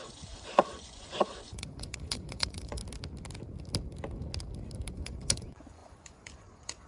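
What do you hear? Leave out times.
Knife chopping onions on a wooden cutting board, a few sharp knocks.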